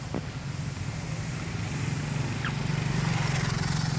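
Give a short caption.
Traffic engine rumble, with a motor vehicle passing close.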